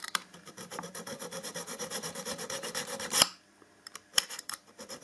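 Small hand file being drawn back and forth over a thin model railway rail profile in quick, even rasping strokes, about five a second, with a short break a little past halfway.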